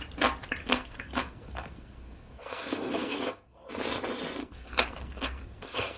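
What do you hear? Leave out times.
Close-miked eating sounds: crisp, rapid crunching while chewing a slice of pickled yellow radish (danmuji).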